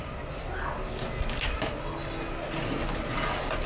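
Metal ladle stirring thick cornstarch-thickened sauce in a steel wok, faint, with a few sharp clicks of the ladle against the pan.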